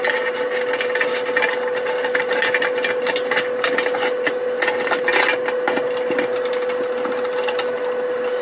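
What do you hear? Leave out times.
Metal clinks, clicks and scrapes of the wing-nut clamp bolts on a portable pressure sterilizer being swung up and screwed down to seal the lid.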